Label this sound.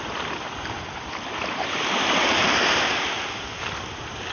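sea waves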